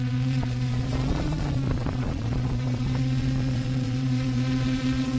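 DJI F550 hexacopter's six brushless motors and propellers, heard from the aircraft, buzzing at a steady pitch that rises briefly about one and a half seconds in and then settles back. A low rumble runs underneath.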